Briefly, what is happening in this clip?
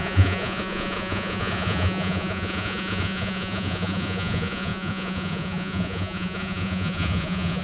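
Kubota rice combine harvester's diesel engine running steadily under load with a low hum while it cuts the crop.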